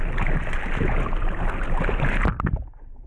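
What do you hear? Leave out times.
Sea water splashing and rushing against a GoPro camera held at the surface while a surfer paddles a surfboard through choppy water.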